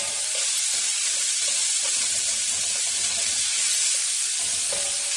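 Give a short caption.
Diced onions and green pepper sizzling steadily in a cast iron skillet, with a wooden spoon stirring through them and giving a few light scrapes.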